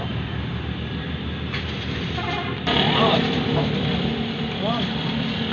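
A steady low mechanical hum with indistinct voices over it, growing louder from about two and a half seconds in.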